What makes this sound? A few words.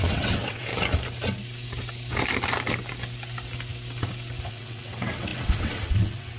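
stir-frying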